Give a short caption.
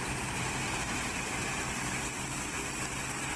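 New Holland 8080 combine harvester cutting wheat up close: a loud, steady diesel engine drone.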